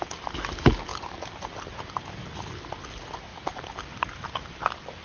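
Dogs eating from wooden bowls close to the microphone: irregular small clicks of chewing and licking, with a dull knock against a bowl about a second in and another softer one later.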